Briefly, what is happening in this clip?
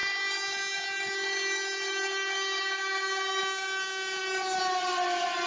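Passenger train's horn sounding one long, unbroken warning blast as the train bears down on a level crossing where a bus stands.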